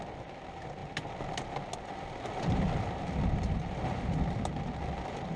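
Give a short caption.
Thunderstorm on an RV: steady rain and wind noise dotted with sharp ticks of drops striking.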